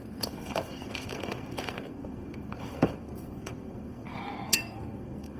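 A metal spoon clinking and scraping against a plate while scooping green beans: a few sharp clinks, the loudest about four and a half seconds in, with soft eating sounds between.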